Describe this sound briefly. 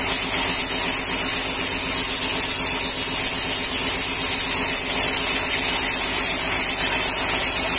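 Band sawmill blade running through a rengas log: a steady hiss over the machine's hum.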